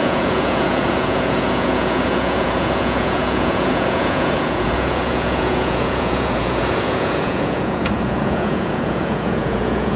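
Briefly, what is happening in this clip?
JCB 3DX Super backhoe loader's diesel engine running steadily under load as the machine works its backhoe arm and moves, with a few light clicks.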